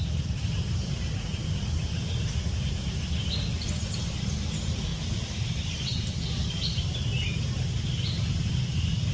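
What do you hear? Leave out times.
Many short, high bird chirps scattered throughout, over a steady low rumble.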